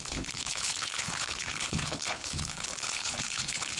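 Clear plastic wrapper around a trading card crinkling as it is handled, a steady run of small irregular crackles.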